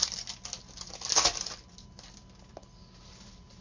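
Foil wrapper of a trading-card pack crinkling as it is torn open, loudest about one and a half seconds in, then dying down to faint rustling and a few light ticks.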